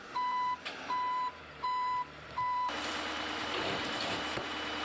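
Altec truck's reversing alarm beeping four times, a steady high tone about every three-quarters of a second. The beeping stops about three seconds in and the truck's engine runs on steadily, with one sharp click near the end.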